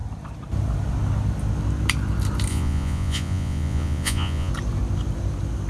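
A person chewing and crunching whole fried chicken while tearing it apart by hand, with a few sharp cracks from the crisp skin and bones. A steady low hum runs underneath and gets louder about half a second in.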